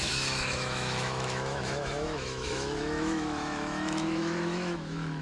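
Racing Mini Clubman's engine revving hard up a hill-climb course, its pitch dipping and climbing again several times as it brakes into and accelerates out of hairpin bends.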